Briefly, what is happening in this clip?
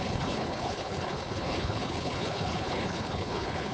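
Car engines on a gravel lot of modified cars: a steady mix of engine noise throughout.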